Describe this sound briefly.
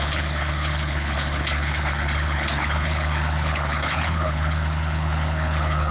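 Skid steer loader's engine running steadily while it works a rock rake bucket, with rocks knocking and clattering against the steel tines.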